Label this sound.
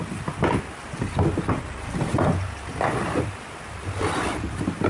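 band saw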